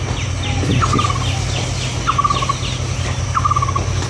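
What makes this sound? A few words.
bird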